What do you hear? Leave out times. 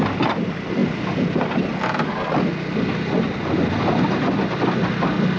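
Train in motion on the rails: a steady low rumbling hum with frequent irregular clanks and rattles.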